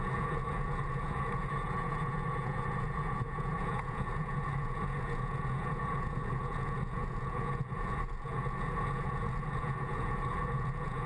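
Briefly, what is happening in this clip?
Steady rush of wind and road noise on a handlebar-mounted action camera as a road bike rolls along a paved path, dulled and droning through the camera's housing.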